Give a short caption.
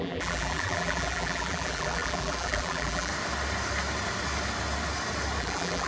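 Radio-controlled model truck's engine sound idling steadily, with a low pulsing throb.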